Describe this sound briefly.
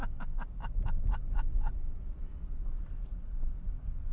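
Low, steady road and engine rumble inside a car moving slowly.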